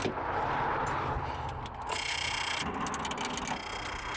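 A car's starter circuit clicking in quick chattering runs as the key is turned, with a short buzz about two seconds in. The engine doesn't turn over: power isn't getting through to the starter, which the owner puts down to a bad solenoid or a dead battery.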